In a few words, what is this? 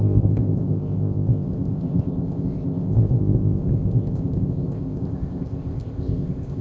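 thunder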